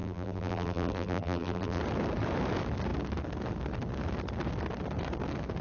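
Steady road and wind noise inside a moving car, with wind buffeting the phone's microphone; the rumble grows slightly louder about half a second in.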